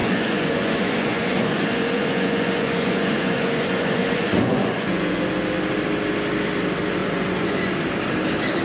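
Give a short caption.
Wood-Mizer LT70 bandmill sawmill running steadily, its motor and band blade working a log.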